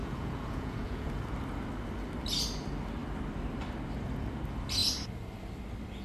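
Short high bird chirps, two plainly about two and a half seconds apart with the second the louder, and a faint third soon after, over a steady low outdoor rumble.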